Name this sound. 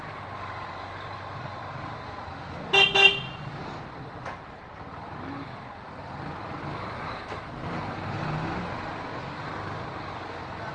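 traffic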